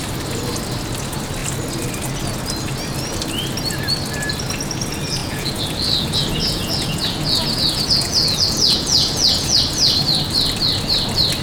Soundscapes > Nature
Birds under the waterfall
Birds nests under a waterfall
birds, forest, stream, water, waterfall